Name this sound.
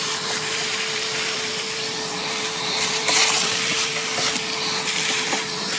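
vacuum cleaner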